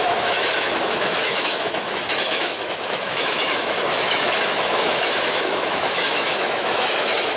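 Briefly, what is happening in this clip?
Freight train of covered hopper cars passing close by, its wheels beating a loud, steady clickety-clack over the joints of jointed rail.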